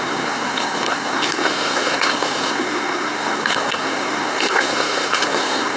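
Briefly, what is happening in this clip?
Camera handling and lens-motor noise while the lens hunts for focus: about ten irregular sharp clicks and ticks over a faint hiss.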